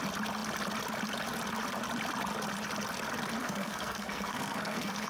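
Shallow stream running over rocks, a steady trickling, babbling rush of water.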